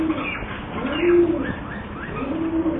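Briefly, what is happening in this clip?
Birds cooing.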